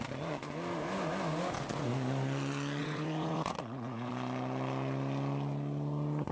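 Rally car engine at full throttle as the car accelerates. First the revs waver unsteadily for a couple of seconds, then the pitch climbs steadily in two long pulls, the first broken off at about three and a half seconds in and the second near the end.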